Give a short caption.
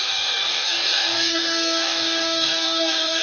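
Handheld electric grinder running steadily as it grinds down fibreglass-tabbed foam tank mounts.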